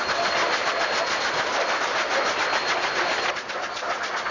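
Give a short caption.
Steam locomotive running at speed, its exhaust beats coming fast and even over a steady rushing noise.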